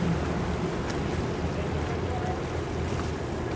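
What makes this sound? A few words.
outboard motor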